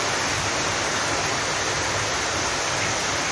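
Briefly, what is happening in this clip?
Steady, even rushing of running water.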